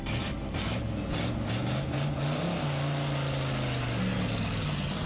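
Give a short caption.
1980 Chevy pickup's straight-piped 283 small-block V8, with stock manifold, no catalytic converter and no mufflers, running and being revved.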